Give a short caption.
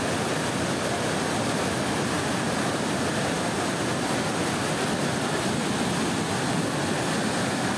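Rain-swollen mountain stream rushing and cascading over rocks in flood, a steady, unbroken sound of churning white water.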